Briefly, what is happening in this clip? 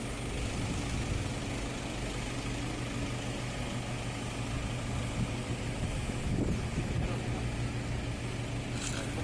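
Motor vehicle engine idling steadily, a low even hum.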